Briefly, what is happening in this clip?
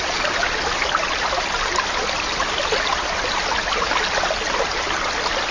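Shallow rocky stream running steadily, water trickling and splashing over stones, with a few brief faint knocks or splashes.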